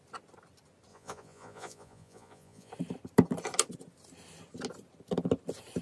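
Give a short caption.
Jumper wires being handled and their plastic pin connectors pushed into a solderless breadboard: irregular light clicks, taps and rustling.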